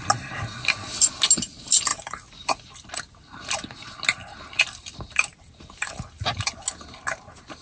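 A person chewing food, with irregular smacking clicks a few times a second.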